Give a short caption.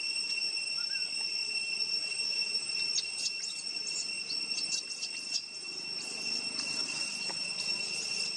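Insect chorus droning steadily in a high, even tone.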